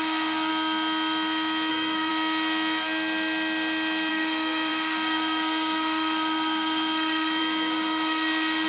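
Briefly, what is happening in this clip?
Steady electrical hum with a clear pitched tone and overtones, shifting slightly in pitch a few times.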